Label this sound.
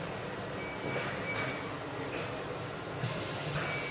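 water tap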